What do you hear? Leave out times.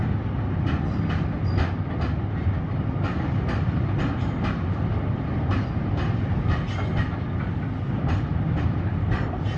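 Loaded steel-coil freight wagons rolling past: a steady rumble of wheels on rail with a rapid run of sharp clicks as the wheels cross rail joints.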